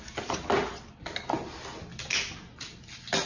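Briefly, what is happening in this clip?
Unboxing handling sounds: irregular clicks, knocks and rustles as a projector is set on a table and its packaging, power adapter and coiled cable are handled.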